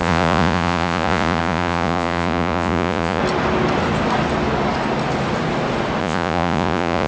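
Busy city street ambience: indistinct voices of passers-by over steady traffic noise.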